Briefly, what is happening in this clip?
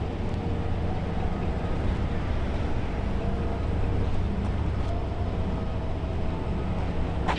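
Steady, loud low rumble of heavy machinery running.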